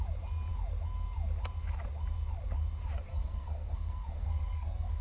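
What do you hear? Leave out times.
Fire truck siren in a fast yelp.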